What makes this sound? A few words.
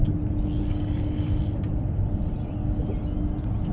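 fishing reel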